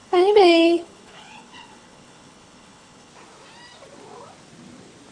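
A long-haired white cat meowing: one loud, drawn-out meow about half a second in that dips in pitch at the end, followed by a few fainter, shorter meows.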